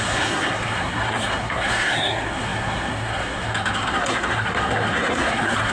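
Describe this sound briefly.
Komatsu PC20 mini excavators at work: steady diesel engine running, with scattered knocks and scrapes as the bucket digs into rubble-strewn soil.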